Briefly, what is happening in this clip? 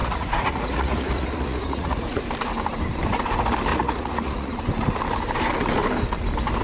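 Mountain bike descending a rough dirt trail: wind buffeting the microphone and tyres rumbling over dirt, with many quick knocks and rattles from the bike over bumps.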